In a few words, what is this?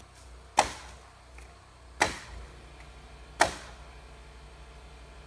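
hammer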